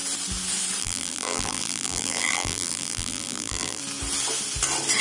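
Okra and potato pieces sizzling in a frying pan while a spatula stirs them, scraping and knocking against the pan about two to three strokes a second, mixing in dry mango powder at the end of cooking.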